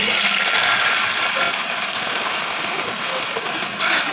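Batter-coated cauliflower florets sizzling and crackling in hot vegetable oil, flaring up as a floret drops in at the start and again about four seconds in.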